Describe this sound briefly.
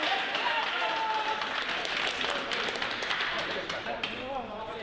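Indoor futsal game in a large sports hall: players' shouts and calls mixed with the thuds of the ball being kicked and bouncing on the hard court floor.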